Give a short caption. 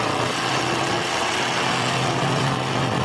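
Motorcycle engine running while riding, its note rising and falling with the throttle and dropping away briefly several times.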